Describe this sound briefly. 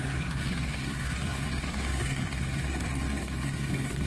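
Helicopter running on the grass as it prepares to lift off.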